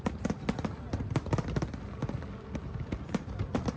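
Fireworks display: shells bursting in a rapid, irregular barrage of sharp bangs and crackles, several a second.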